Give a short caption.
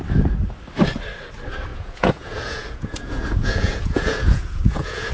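Hiking boots stepping and scuffing on bare rock during a scramble, with irregular knocks and scrapes and uneven low bumps from the camera being carried.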